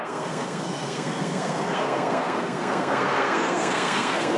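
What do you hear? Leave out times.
Jet noise of a North American A-5 Vigilante, powered by twin General Electric J79 turbojets, flying on approach with its landing gear down.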